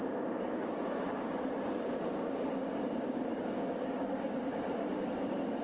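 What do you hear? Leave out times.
Subway train running steadily at speed through a tunnel, heard from the front of the train: an even, continuous running noise of wheels on rail and motors, with no stops or distinct clicks.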